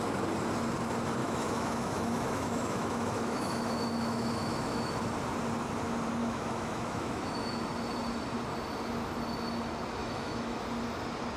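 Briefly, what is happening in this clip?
700-series Rail Star shinkansen running slowly alongside the platform and drawing to a stop.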